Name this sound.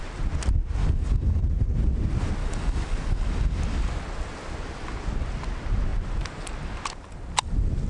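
rifle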